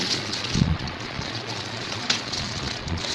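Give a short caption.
Clear plastic wrapping crinkling and rustling as a sewing machine is pulled out of its bag.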